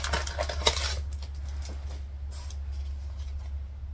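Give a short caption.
Pokémon booster packs being handled and opened: the foil wrapper crinkles and is cut or torn open.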